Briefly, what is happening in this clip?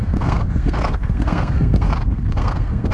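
Thoroughbred galloping on turf: hoofbeats in a steady, even stride rhythm, heard from the saddle over a heavy rumble of wind on the helmet-mounted microphone.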